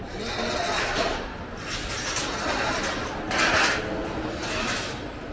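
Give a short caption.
Busy city street: indistinct voices of passing people over a steady background of traffic, with a few brief louder moments.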